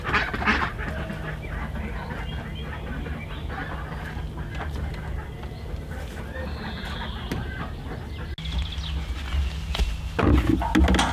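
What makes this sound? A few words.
duck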